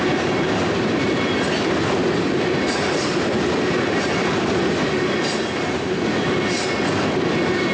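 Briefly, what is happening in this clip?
CSX freight train of tank cars rolling past: a steady loud rumble of steel wheels on rail.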